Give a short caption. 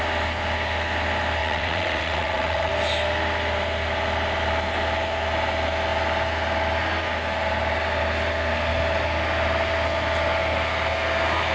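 Takeuchi TB250 mini excavator's diesel engine running, first at low speed with a pulsing beat.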